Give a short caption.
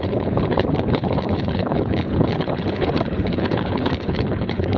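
Wind rushing over an action camera's microphone as a bicycle rolls along a gravel and dirt track, the tyres running on loose stones and the bike rattling with many small knocks over the rough ground.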